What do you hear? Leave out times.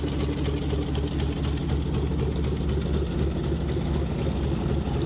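A Mitsubishi A6M Zero fighter's radial engine running at low taxiing power, its propeller turning, with a steady, throbbing rumble.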